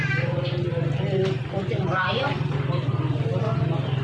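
A motor running steadily with a low, even drone, with short pitched voice-like calls near the start and a louder one about two seconds in.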